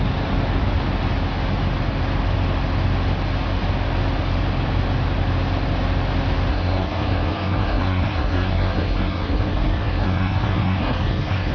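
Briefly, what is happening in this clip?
Engine-driven pressure washer running steadily under load, a constant engine drone with a dense hiss over it.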